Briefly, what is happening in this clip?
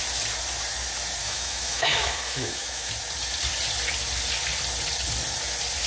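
Kitchen tap running steadily into a sink.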